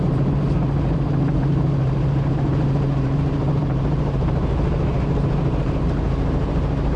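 Light helicopter's engine and main rotor running steadily, heard from inside the cabin, as a constant low drone while it hover-taxis low along the runway.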